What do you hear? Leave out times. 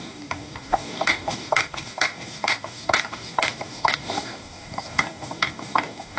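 Hand screwdriver turning out a small screw on an impact driver's gearbox housing.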